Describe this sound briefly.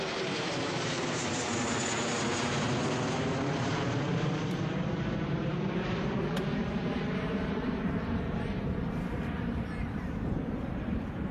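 A low-flying airplane passing overhead: a steady, loud engine noise that fills the whole stretch, with a sweeping, phasing tone that dips and rises again as the plane goes over.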